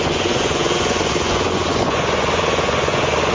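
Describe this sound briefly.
MHU-83 bomb lift truck's engine running steadily with a constant hum.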